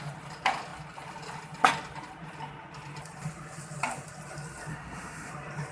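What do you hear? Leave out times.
Wooden spatula scraping and knocking against a metal kadai while stirring a thick mass of cooked red amaranth greens. There are about five sharp scrapes at uneven intervals over a steady low hum.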